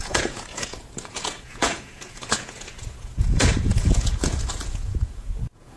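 Katana blade chopping through a head of cabbage: three sharp cutting strikes about a second and a half apart, with smaller crackling snaps of leaves between them. After the last strike comes a low rumble that cuts off suddenly near the end.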